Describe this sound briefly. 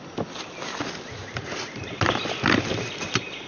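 Paracord and canvas rustling as the rope is pulled through the cot's webbing loops.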